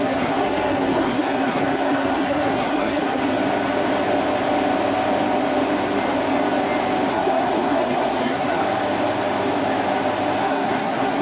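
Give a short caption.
Odakyu 30000 series EXE Romancecar heard from inside its vestibule deck while running at a steady speed: a continuous rumble of wheels on rail under a steady hum. The onboard shop's refrigerator runs alongside.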